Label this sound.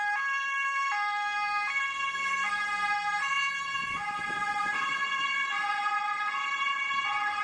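siren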